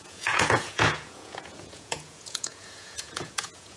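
An ink pad is tapped several times onto a rubber stamp fixed to a Stamparatus's clear plate, re-inking it, ending in a sharper knock about a second in. A few light clicks follow as paper and magnets are handled.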